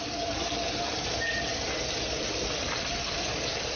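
Kitchen faucet running steadily into a sink, the stream splashing over raw chicken necks being rinsed by hand. A brief knock right at the start.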